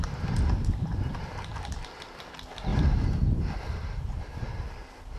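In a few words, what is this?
airsoft gun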